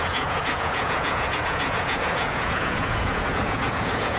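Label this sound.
dog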